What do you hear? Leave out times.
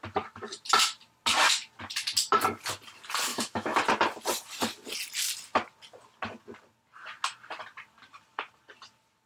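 Small cardboard trading-card box being pried open by hand and its contents pulled out: irregular cardboard and paper rustling, crackling and scraping.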